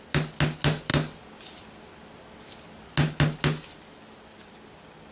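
A screwdriver handle tapping a flat bit to drive the heat-warmed piston pin out of an O.S. FF-240 Pegasus model engine's piston. It gives four quick sharp knocks, then after a pause of about two seconds three more.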